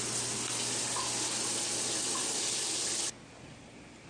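Shower running: a steady spray of water, cutting off suddenly near the end.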